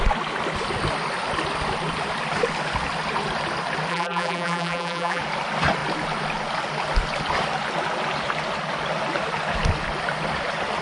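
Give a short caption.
Shallow creek running over a pebbly bed.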